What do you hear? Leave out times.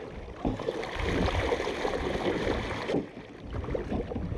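Water rushing and splashing along the hull of a large paddled canoe under way, with paddle strokes in the water and wind on the microphone.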